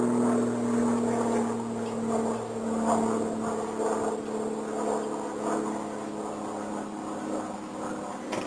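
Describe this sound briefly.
An engine running steadily, its pitch holding nearly level.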